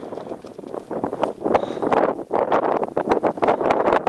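Strong wind buffeting the microphone in uneven gusts, with rough crackling bursts.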